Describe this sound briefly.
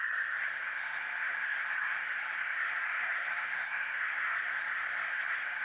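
Electric-train sound from a DCC sound decoder, played through the small built-in speaker of an N-scale model 115 series train.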